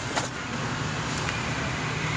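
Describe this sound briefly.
Knife cutting and scraping the skin off a piece of elephant foot yam: faint scrapes and a few light knocks over a steady low background hum.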